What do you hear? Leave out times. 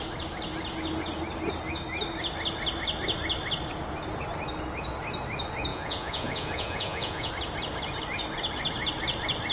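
A chorus of frogs calling from the pond.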